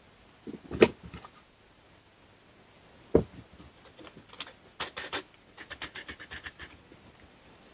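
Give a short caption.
Wooden jig parts and their metal hardware (bolts, wing nuts, threaded rod) handled on a plywood workbench: a few separate knocks.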